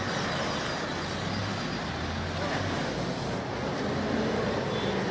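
A steady hiss of air escaping from a lorry's tyre as it is let down.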